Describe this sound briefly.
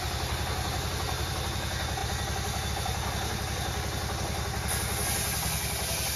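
Sawmill band saw running steadily while sawing a large timber log: a loud, constant machine drone with a fast low throb.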